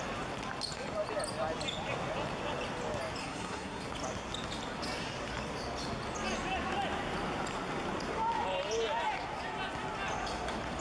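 A football being kicked and bouncing on a hard court, with players shouting during play. The sound cuts out for a split second near the end.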